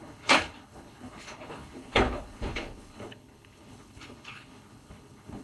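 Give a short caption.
A series of sharp knocks and bangs from a door being handled.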